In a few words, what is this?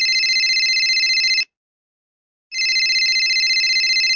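telephone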